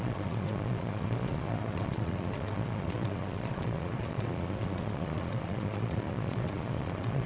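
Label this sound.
machine hum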